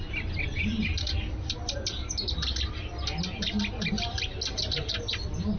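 Caged songbirds chirping, a dense run of short, high chirps in quick succession.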